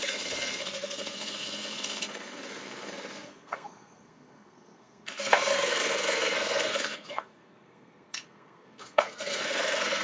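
Industrial single-needle sewing machine running at steady speed, stitching a side seam through thin fabric in three runs with short pauses between them as the fabric is repositioned. The seam is the first pass of a French seam.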